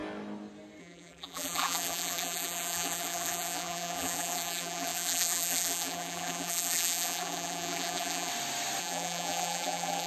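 Mechano 2200-watt, 160-bar electric pressure washer running, its jet hissing onto a concrete floor with a steady whine underneath. It starts suddenly about one and a half seconds in and stops abruptly near the end.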